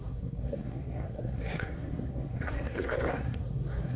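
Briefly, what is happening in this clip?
Water sloshing.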